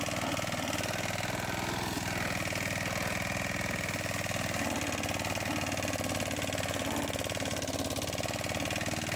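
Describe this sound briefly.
Klippo petrol lawn mower engine running steadily under load while the mower is pushed across the lawn, its spring-tine moss blade raking moss out of the turf.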